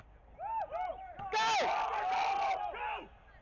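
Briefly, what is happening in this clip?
Several people shouting and cheering at once, overlapping wordless yells from a sideline during a football play. They come in two loud bursts.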